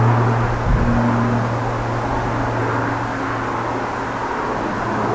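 Pilatus PC-9's turboprop engine and four-bladed propeller in flight, a steady drone with a low propeller hum, slowly fading.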